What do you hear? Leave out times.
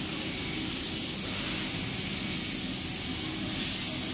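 Steady, loud rush of equipment cooling fans in a room of UPS and electrical panels, over a low electrical hum with a few steady tones.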